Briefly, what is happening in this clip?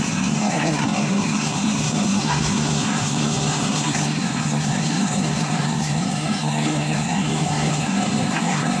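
Sonalika GT20 4WD compact tractor's diesel engine running steadily under load while dragging a large haystack.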